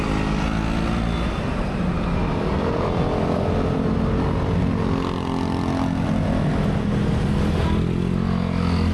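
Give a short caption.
Busy road traffic: cars and motorcycles passing close by, with engine notes climbing in pitch as vehicles accelerate, over a constant low rumble.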